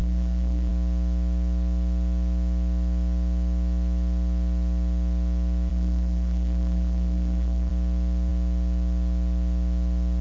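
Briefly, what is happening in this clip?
Steady electrical mains hum: a low, unchanging drone with a stack of overtones. No other sound is heard over it.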